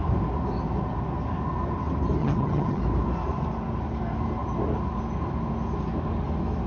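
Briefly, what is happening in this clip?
Kawasaki C151 metro train running along the track: a steady low rumble of the car with a constant high whine over it.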